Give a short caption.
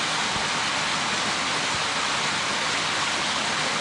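Steady rushing of a small stream flowing, an even hiss of water.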